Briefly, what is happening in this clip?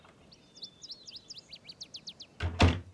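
Outdoor ambience.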